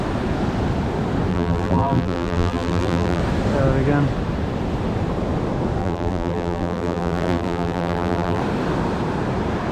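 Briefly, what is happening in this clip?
Ocean surf: waves breaking offshore and washing up the sand in a steady, continuous rush.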